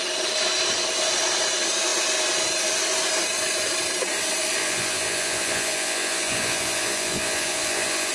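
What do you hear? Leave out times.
Felder Variofeed 4 power feeder running: its electric motor and gearbox turning the four feed rollers with a steady whir and a steady whine.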